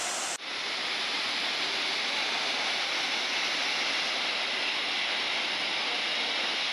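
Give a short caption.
Loud, steady rush of the Pailón del Diablo waterfall and the white water churning in its rock gorge.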